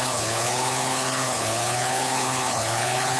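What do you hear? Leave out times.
Large two-stroke chainsaw ripping lengthwise through a pelawi-wood log, running under full load.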